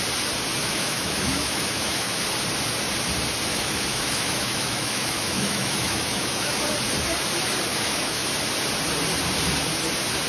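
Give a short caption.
Underground waterfall in a cave: water falling steadily down a rock face and splashing below, a constant unbroken rushing.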